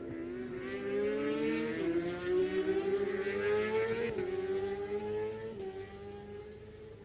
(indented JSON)
{
  "title": "Unit 3 Within Snetterton Circuit, W Harling Rd, Norwich, United Kingdom - british superbikes 2005 ... supersports qualifying ...",
  "date": "2005-07-09 15:10:00",
  "description": "british superbikes ... supersports 600s qualifying ... one point stereo mic to minidisk ... time appproximate ...",
  "latitude": "52.46",
  "longitude": "0.95",
  "altitude": "41",
  "timezone": "Europe/London"
}